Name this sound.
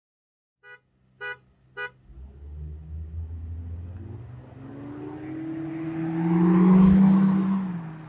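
cars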